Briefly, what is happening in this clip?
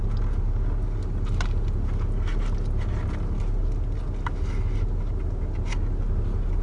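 A person chewing mouthfuls of a bacon cheeseburger, with faint wet mouth clicks over the steady low hum of a car cabin.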